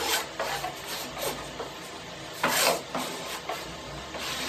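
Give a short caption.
Irregular rubbing and rustling with scattered sharp ticks and crackles: gloved hands working fibreglass cloth and plastic film over a wing's leading-edge mould during a wet epoxy layup.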